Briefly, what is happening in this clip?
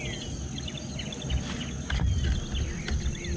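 Birds chirping in many quick falling notes over a steady high-pitched drone.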